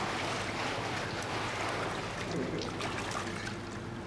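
Pool water splashing and sloshing as a child swims across an indoor pool, ringing in the tiled hall, over a steady low hum.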